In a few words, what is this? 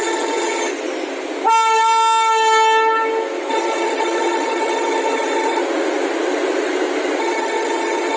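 train horn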